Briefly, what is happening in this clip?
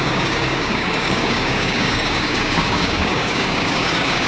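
Mitsubishi FD115 11-ton diesel forklift's engine running steadily as the forklift carries a heavy load on its forks, with a few small clicks.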